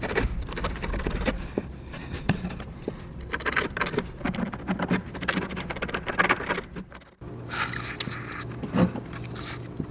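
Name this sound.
scraping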